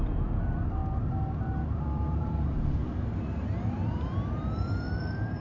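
Emergency siren sounding over the low road rumble of a car's cabin: quick repeating rise-and-fall sweeps at first, then from about three and a half seconds in one long slow rising wail that starts to fall at the end.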